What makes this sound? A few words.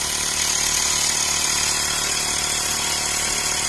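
air compressor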